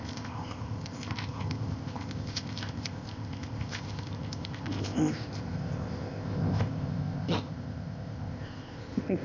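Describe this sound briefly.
A person chewing a bite of mozzarella string cheese close to the microphone: soft, wet mouth clicks and smacks scattered throughout.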